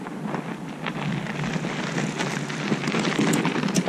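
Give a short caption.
The knobby 29+ tyres of a loaded Trek 1120 rolling over gravel and dirt, a crackling crunch with many small clicks of stones.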